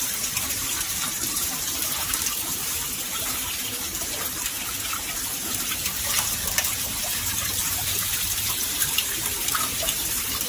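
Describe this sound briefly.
Steady rush of running water.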